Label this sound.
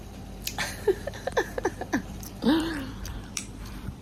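baby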